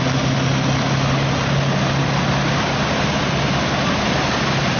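Loud, steady rushing noise of the rainstorm and floodwater, with the low drone of semi trucks' diesel engines as they wade through the flooded highway; the drone fades about three seconds in.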